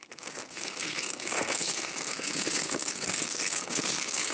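Dense clattering rattle of many small hard pieces tumbling against each other. It fades in over the first second and then runs on steadily.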